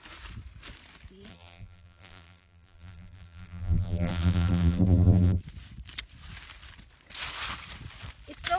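Dry dead strawberry leaves rustling and crinkling as they are handled and gathered, with scattered small clicks. A loud low rumble lasts about two seconds midway, and a burst of rustling comes near the end.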